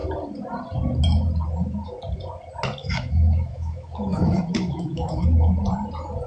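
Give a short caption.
Close-up eating sounds.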